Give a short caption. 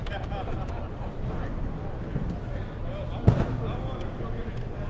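Background chatter of people talking in a busy exhibition hall.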